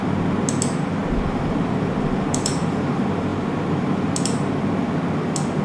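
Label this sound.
computer mouse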